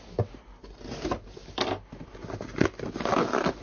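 Utility knife cutting through the packing tape on a cardboard box, a run of short scrapes and rips, then the cardboard flaps pulled open with a longer rasp near the end.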